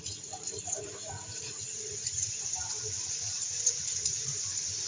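Drops of gram-flour (besan) batter sizzling in hot oil in a kadai as they fry into mihidana. It is a soft, steady fizz with small crackles, growing a little as more drops fall in.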